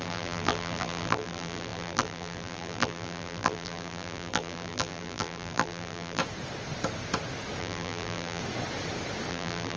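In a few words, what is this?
knocking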